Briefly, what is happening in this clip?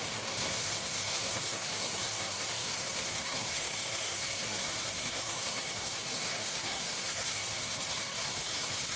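An engine idling steadily, with a constant thin high whine over it.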